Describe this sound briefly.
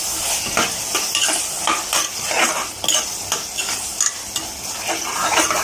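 Metal ladle stirring vegetables in thick masala gravy in a pressure cooker, with repeated irregular scrapes and knocks against the pot, over a steady sizzle of the gravy cooking.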